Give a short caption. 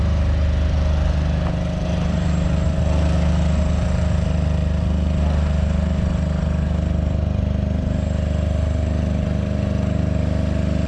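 A steady, loud engine or machine drone with a constant low hum.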